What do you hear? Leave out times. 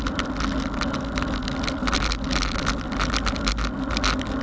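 Riding noise on a mountain bike's action camera: loud, steady wind buffeting the microphone with a deep rumble, plus tyre hiss on wet asphalt and frequent small knocks and rattles from the bike and camera mount.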